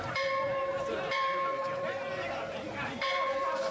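A metal bell struck three times, each strike ringing on with a clear sustained tone.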